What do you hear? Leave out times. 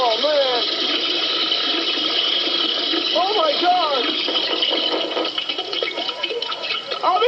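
A long, steady stream of liquid splashing: a comically prolonged pee.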